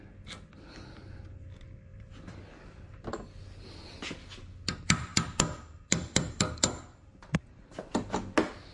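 A quick run of sharp metal clinks and knocks, about a dozen over four seconds starting about four and a half seconds in, some ringing briefly: tools and small parts handled on a metal work cart. Before it, only a faint steady low hum.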